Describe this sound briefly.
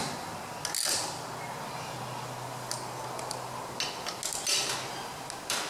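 Hand ratchet clicking in short runs, with metal clinks of the socket on the nuts, as the clamp nuts holding a compression-tester adapter in a diesel engine's injector hole are tightened down evenly.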